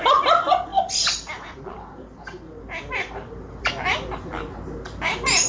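Quaker parrot chattering and squawking. A quick run of short chirping, bending calls comes first, then a harsh hissy squawk, with scattered short calls and clicks after and another burst of chatter near the end.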